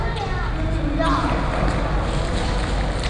Transformation of the old paper mill, Child, skateboard, Traffic sound, Binaural recordings, Sony PCM D100+ Soundman OKM II
Wujie Township, Yilan County, Taiwan, 6 November 2017